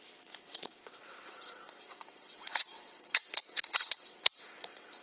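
A cluster of sharp mechanical clicks and clacks from an FX Hades .22 air rifle being handled, then one louder sharp crack about four and a half seconds in.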